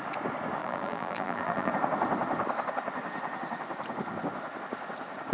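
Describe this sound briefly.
CH-47 Chinook tandem-rotor helicopters flying in low on approach.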